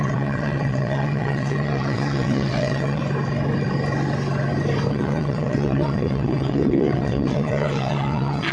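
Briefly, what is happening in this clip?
Fishing boat's engine running steadily.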